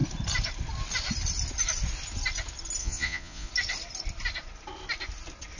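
Bullock cart drawn by a pair of oxen moving along a dirt track under a heavy load: hooves and the cart give low, uneven thumps and rumbling. Many short, high clicks or chirps are scattered over it.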